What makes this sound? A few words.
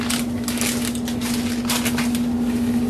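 plastic packet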